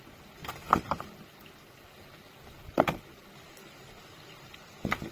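Three sharp knocks of something hard being struck, about two seconds apart, each followed by a quick smaller knock or two.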